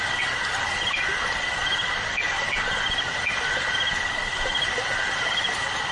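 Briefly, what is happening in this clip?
Night insect ambience: a steady high cricket trill.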